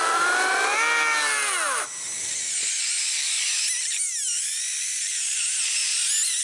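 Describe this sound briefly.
ES Industries LCHS1454 54V cordless chainsaw, 14-inch bar, cutting through an 18 cm log, its motor whine dipping in pitch as the chain bites under load and recovering between bites.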